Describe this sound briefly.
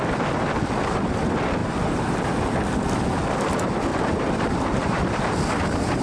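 Steady rush of wind buffeting the microphone at speed on a downhill ride.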